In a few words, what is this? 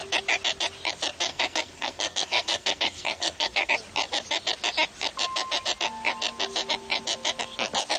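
bird chicks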